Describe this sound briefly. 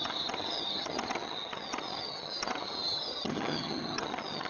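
Aerial fireworks display.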